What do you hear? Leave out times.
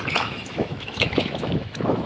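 Orbea Rallon full-suspension mountain bike riding down a rocky, gravelly downhill trail: tyres crunching over loose stones, with an uneven clatter of knocks and rattles from the bike over rough ground.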